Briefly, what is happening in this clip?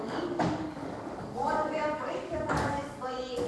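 People's voices speaking lines in a stage play, with a few dull thuds among them.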